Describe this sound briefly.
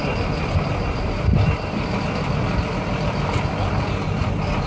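Diesel engines of a dump truck and a backhoe loader running steadily, with a reversing alarm beeping over them.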